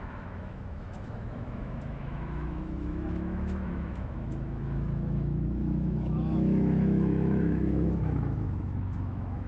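A vehicle engine passing slowly, growing louder to a peak about seven seconds in and then fading.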